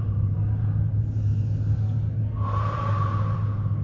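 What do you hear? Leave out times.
A woman breathing audibly while exercising.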